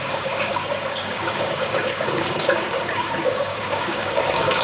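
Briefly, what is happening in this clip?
Aquarium water circulation running: steady trickling and splashing water over a constant low hum.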